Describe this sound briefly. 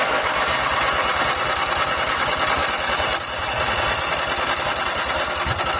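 Riding mower's engine running rough and struggling to stay lit while flooded with fuel: a carburetor needle valve that won't close keeps pumping gas in, so it is held at full throttle to burn it off.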